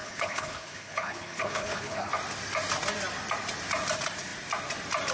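Automatic zipper slider bag making machine running, its mechanism clicking in an even rhythm of about five strokes every two seconds over a steady mechanical hum.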